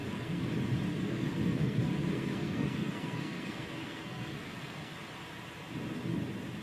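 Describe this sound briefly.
Low rumbling from a video-art soundtrack played over a lecture hall's speakers.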